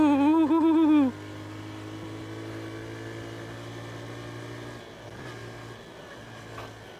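Honda ZB50's small four-stroke single-cylinder engine running steadily as the motorcycle is ridden, its note changing about four and a half seconds in. Near the start a loud wavering tone rises and falls for about a second, louder than the engine.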